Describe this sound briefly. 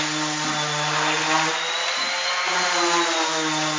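Woodworking machine, most likely the sliding table saw, running steadily without cutting: an even motor hum with a thin high whine.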